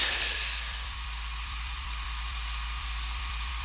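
Steady hiss with a low hum underneath: the background noise of a voice-over recording, a little louder in the first second and then even.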